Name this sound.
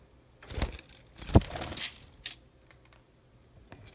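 birdcage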